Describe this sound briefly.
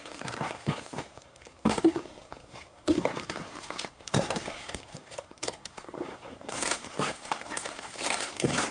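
Dry dead wood being broken by hand for firewood: sharp snaps and cracks of branches.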